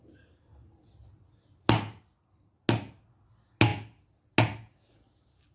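Four sharp knocks, about a second apart, as a dry coconut's shell is struck hard to crack it open.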